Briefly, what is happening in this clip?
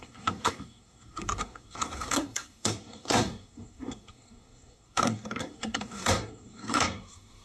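Yamaha KX-380 cassette deck.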